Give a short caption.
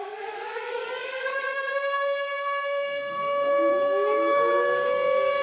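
A siren-like wail: pitched tones glide upward and settle into a steady sound.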